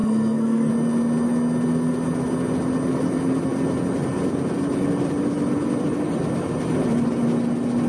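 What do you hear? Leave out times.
1981 Porsche 911SC's air-cooled 3.0-litre flat-six engine accelerating hard, heard from inside the cabin: its pitch climbs in several long pulls broken by gear changes, over steady wind and road noise.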